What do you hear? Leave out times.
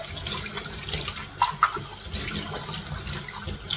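Kitchen tap running into a stainless steel sink while dishes are rinsed, with scattered clinks of the dishes.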